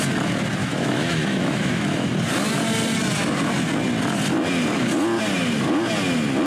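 Several motocross bike engines revving together behind the starting gate, riders blipping their throttles up and down in overlapping quick rises and falls while they wait for the gate to drop.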